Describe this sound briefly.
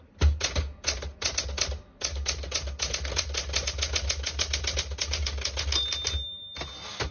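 Smith Corona Sterling manual portable typewriter being typed fast with two fingers: rapid clacking of keys and typebars in quick runs with short pauses.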